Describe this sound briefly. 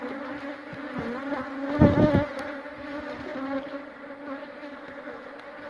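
Honeybees buzzing steadily over an opened hive, a dense hum from a colony that has turned aggressive.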